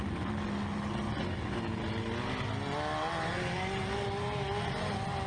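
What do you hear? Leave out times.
Compact demolition-derby car's engine running loud, heard from inside the stripped cabin. It revs up and falls back several times, with a few brief knocks.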